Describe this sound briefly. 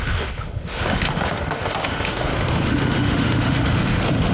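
Boat motor running steadily.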